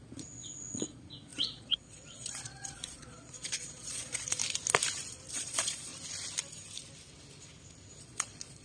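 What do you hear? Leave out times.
Garden plants being handled by hand: rustling leaves and sharp snaps and tears of stems and roots as vegetables and weeds are pulled from the soil.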